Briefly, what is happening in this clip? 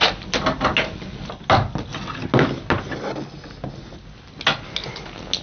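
Objects being handled at a campsite: scattered sharp clicks and knocks.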